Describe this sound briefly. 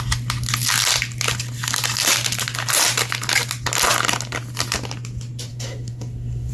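Foil wrapper of a Pokémon Shining Fates booster pack torn open and crinkled by hand.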